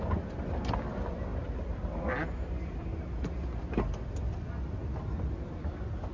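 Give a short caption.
Busy airport terminal hall ambience: a steady low rumble under scattered distant voices and occasional short clicks.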